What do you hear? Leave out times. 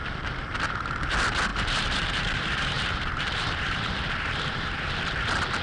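Wind rushing over the microphone of a motorcycle-mounted camera at road speed, over the steady running of the Suzuki SV1000S's V-twin engine while cruising.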